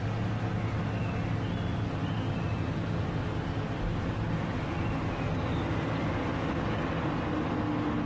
Recorded from my bedroom window at the Hotel Ochsen at 7am.
Wil, Switzerland, 20 May